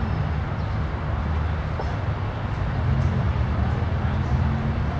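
Steady low rumble of outdoor background noise, with no distinct events standing out.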